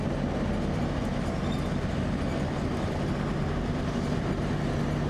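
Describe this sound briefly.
Steady drone of a 2002 Blue Bird CS transit bus heard from inside the cabin while cruising at highway speed: its Cummins ISC diesel engine and Allison automatic transmission humming evenly under road and tyre noise.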